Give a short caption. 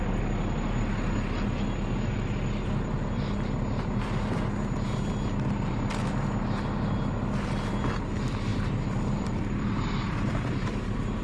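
Side-loader garbage truck's diesel engine idling steadily while spilled trash is gathered by hand from gravel, with scattered knocks and rustling.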